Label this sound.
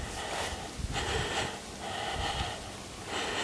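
breathing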